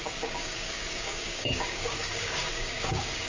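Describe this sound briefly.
Kitchen tap running steadily into a stainless steel sink as raw chicken pieces are rinsed and rubbed by hand. A few short knocks come through the water sound.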